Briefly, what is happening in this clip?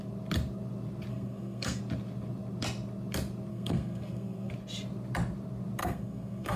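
Thick glossy green slime made from white glue, lotion and baby oil and activated with Tide detergent, pressed and poked with fingers.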